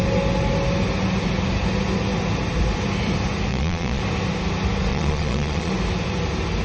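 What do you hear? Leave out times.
Steady cabin rumble of a jet airliner taxiing on the ground, with a faint whine that wavers slightly in pitch.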